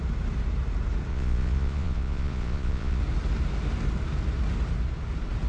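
Road and wind noise inside a moving vehicle's cabin: a loud, steady rumble with hiss.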